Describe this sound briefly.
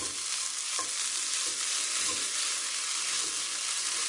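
Shredded chicken filling with onion and bell pepper sizzling in a hot nonstick frying pan, cooked almost dry, while a silicone spatula stirs and turns it in soft scraping strokes over a steady hiss.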